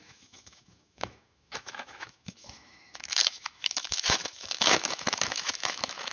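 A trading-card pack's crimped wrapper being torn open and crinkled by hand, loud and crackly from about halfway through. Before that, only a few soft taps and clicks.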